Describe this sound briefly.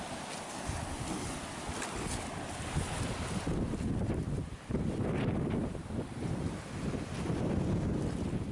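Strong wind buffeting the microphone in a steady rumble, with waves breaking on a pebble beach underneath.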